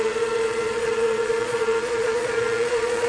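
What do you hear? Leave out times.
Racing sidecar outfit's engine running at high revs flat out.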